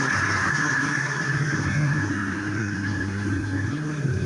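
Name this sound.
gong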